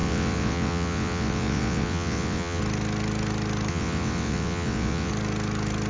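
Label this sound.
lawn mower engine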